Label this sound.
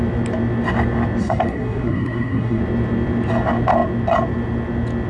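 fork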